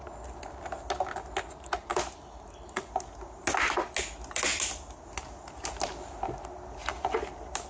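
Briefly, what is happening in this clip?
Hot-glued corrugated plastic (Corex) strips being pried and snapped off a fibreglass mould: irregular sharp cracks and clicks as the glue joints break, some coming in quick clusters.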